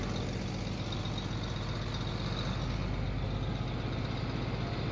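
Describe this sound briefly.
John Deere 8640 tractor's turbocharged six-cylinder diesel engine running steadily, with a faint steady high whine alongside its low note.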